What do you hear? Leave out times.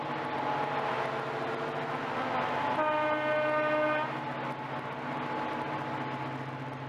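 Class 55 Deltic diesel locomotive pulling away, its two Napier Deltic two-stroke engines running with a steady hum.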